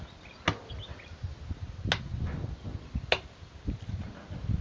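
Hands packing wet clay into a wooden brick mould: dull low thuds of clay being pressed down, with three sharp slaps about a second apart.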